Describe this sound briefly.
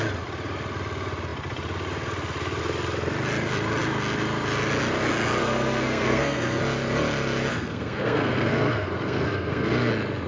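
KTM 250 Adventure's single-cylinder engine running as the bike rides slowly off-road, its pitch rising and falling with the throttle.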